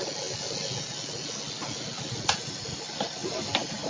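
Electric grooming clippers running steadily on a dog's leg fur, a constant hiss, with three sharp clicks in the second half.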